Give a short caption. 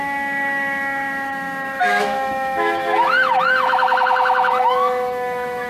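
Emergency vehicle sirens. A long held siren tone slowly sinks in pitch throughout.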